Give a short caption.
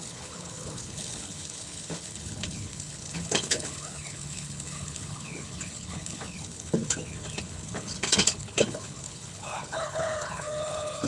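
Skewered squid sizzling on a charcoal grill, a steady hiss with a few sharp clicks.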